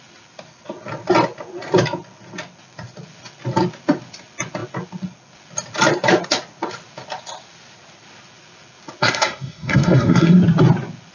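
Handling noise close to the microphone: scattered clicks, knocks and rustling in irregular clusters, with a sharp knock near the end as the loudest sound.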